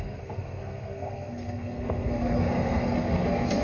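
A metal lid knocks onto an aluminium cooking pot at the start. About one and a half seconds in, a gas stove burner comes up under the pot with a steady low rumble and hum that grows louder, and a sharp click sounds near the end.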